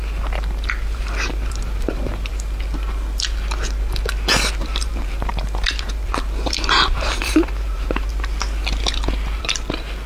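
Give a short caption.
Close-miked eating of ripe durian.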